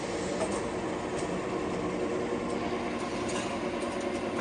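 Automatic napkin paper folding machine and its transfer conveyor running steadily: a constant mechanical hum with light clicking, and one sharper knock near the end.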